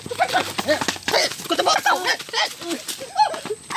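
Short, excited shouts and yells that rise and fall in pitch, with a quick run of sharp knocks underneath.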